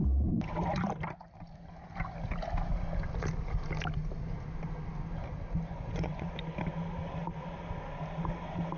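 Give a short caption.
Water sloshing and gurgling against an action camera's waterproof housing held at the surface.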